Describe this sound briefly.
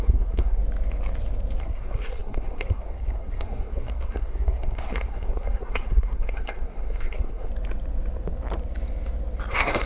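Close-miked chewing of pizza, with many small crunches and wet clicks of the crust in the mouth.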